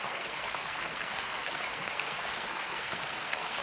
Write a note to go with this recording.
Fontanna Teatr Lalka w Pałac Kultury i Nauki, Warszawa